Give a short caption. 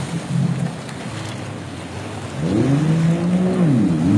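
Jet ski engine revving up and down, its pitch rising and falling again and again, over a steady wash of surf and wind.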